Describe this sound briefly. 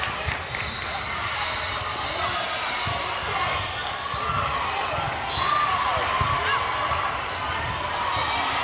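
Indoor volleyball rally sounds in a large gym hall: a volleyball struck and bouncing on the court now and then, a few short high squeaks, over steady chatter and calls from players and spectators.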